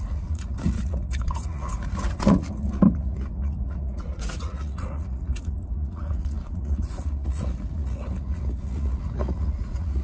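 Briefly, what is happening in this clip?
Close-up chewing and biting of a crispy fried hot chicken sandwich.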